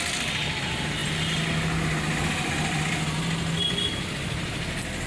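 Car engine and road traffic heard from inside a car moving slowly, with a steady low engine hum through the middle. A brief high-pitched chirp comes about four seconds in.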